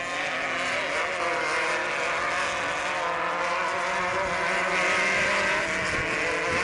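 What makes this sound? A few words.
race truck engine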